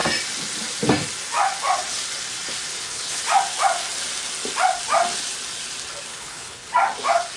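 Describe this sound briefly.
Watery tomato-paste sauce with onions and peppers sizzling and simmering in a wok while a wooden spatula stirs it.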